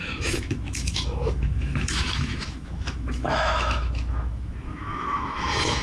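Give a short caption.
A person eating instant tonkotsu ramen from a cup: chewing, with many short wet mouth clicks and smacks.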